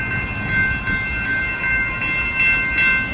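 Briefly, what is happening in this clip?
Railroad crossing warning bells ringing in a fast, steady pulse, with several bells overlapping as the crossing signals flash.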